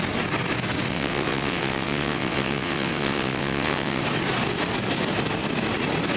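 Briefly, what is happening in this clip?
A freight train's covered sliding-wall wagons rolling past close by at steady speed: a continuous, even noise of steel wheels running on the rails.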